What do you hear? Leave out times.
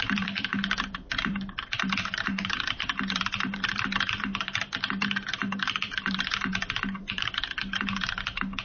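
Steady, fast typing on a UTD 360C mechanical keyboard: lubed linear switches (Kailh Red stems in Gateron KS-3 housings), aluminum plate, O-ring gasket mount and PBT keycaps. The keystrokes are dense and continuous.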